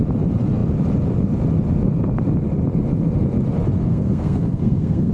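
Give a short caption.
Steady wind noise buffeting the microphone of a Vespa GTV 300 scooter riding at an even speed.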